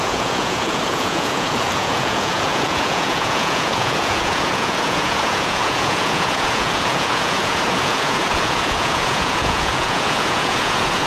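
Mountain stream water running over a small rocky cascade into a pool, a steady rush of water.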